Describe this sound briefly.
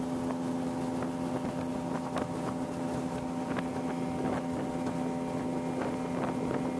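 A boat's engine running steadily at one pitch while under way, with irregular splashes of water against the hull.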